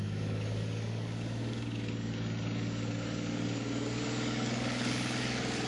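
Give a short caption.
A Leopard 2 main battle tank's V12 diesel engine running steadily under load as the tank drags a pulling sled on a chain, with a constant low drone and a hiss on top.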